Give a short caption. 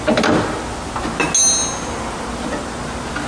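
Metal clicks and clinks from a hand tool loosening the latch adjustment inside a stripped car door. There is a quick, uneven run of sharp clicks.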